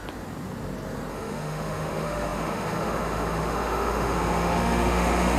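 A motor vehicle's engine running and growing steadily louder, its pitch rising slightly.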